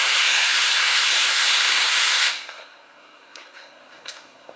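A cordless electric ratchet runs steadily, spinning a loosened spark plug out of a Honda K24 cylinder head, and cuts off suddenly about two and a half seconds in. A few light clicks follow.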